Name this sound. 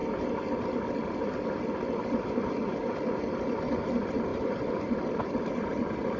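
sewing machine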